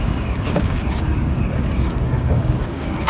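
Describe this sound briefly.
Low outdoor rumble with a few light clicks.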